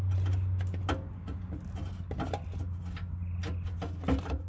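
Porsche Cayman 981 oil filter housing being twisted loose by hand from under the car, giving scattered scrapes and clicks as it turns on its threads; it is tight and slow to come off. A steady low hum runs underneath.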